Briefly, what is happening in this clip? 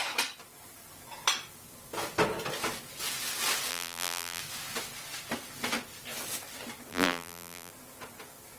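Kitchen dishes and utensils clinking and clattering: a quiet start.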